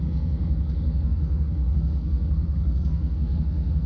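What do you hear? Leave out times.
Steady low rumble at an even level, with no distinct event standing out.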